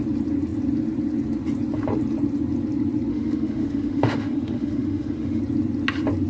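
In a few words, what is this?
spatula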